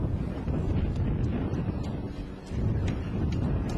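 Wind buffeting the microphone: a loud, low, rumbling roar that dips briefly about two and a half seconds in.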